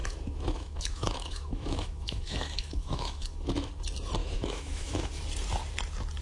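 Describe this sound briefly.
Close-up crunching and chewing of crushed ice coated in matcha powder, a dense run of crisp, irregular crackling bites, over a steady low hum.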